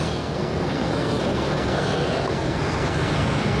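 Steady rumble of a moving motorbike, its engine and wind and road noise blending into one even sound while riding through light traffic.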